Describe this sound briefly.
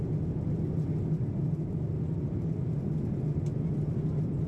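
Cabin noise of a Boeing 787 Dreamliner in cruise, heard from a window seat: a steady, even rumble of airflow and jet engines, heaviest in the low range, with no change throughout.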